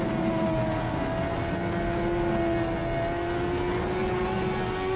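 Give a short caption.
Dirt-track race car's engine at racing speed, heard from inside the cockpit.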